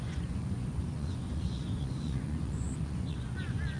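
Small birds chirping over a steady low rumble, with a quick run of short chirps near the end.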